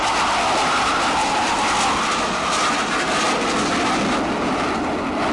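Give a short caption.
Jet noise from a US Navy Blue Angels F/A-18 Hornet's twin turbofan engines as it flies past in a display.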